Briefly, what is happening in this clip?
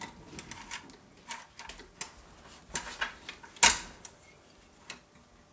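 Steel parts of a Remington Model 740 Woodsmaster's action clicking and clinking as the recoil-spring rod assembly and action bar are worked by hand to seat them. The clicks are light and irregular, with a few sharper ones scattered through.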